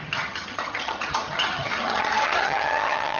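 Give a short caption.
Audience applause.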